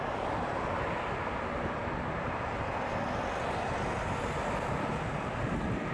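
Airbus A319's IAE V2500 turbofan engines at taxi power: a steady jet rumble and hiss with a faint high whine.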